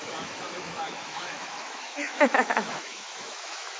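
Small waves washing in over shallow water on a sandy beach, a steady rushing wash. A person's voice cuts in briefly about two and a half seconds in.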